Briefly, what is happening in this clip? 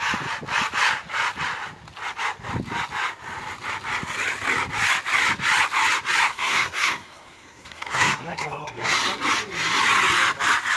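A flat metal hand scraper being dragged over a rough, textured-coated cement wall in quick repeated scraping strokes.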